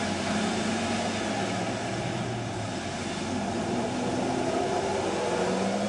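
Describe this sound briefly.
Lifted Toyota Tacoma pickup's engine working hard as it drives through deep mud, its tires spinning and flinging mud.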